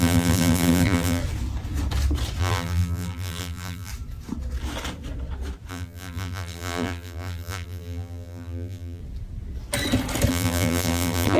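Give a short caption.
Industrial sewing machine stitching bias binding around a curved fabric edge in stop-start runs.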